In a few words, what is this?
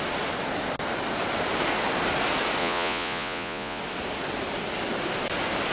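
ocean surf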